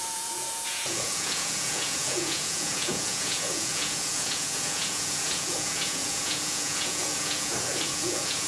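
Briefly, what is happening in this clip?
Fullwood robotic milking unit running during a milking: a steady hiss of vacuum and milk flowing through the tubes.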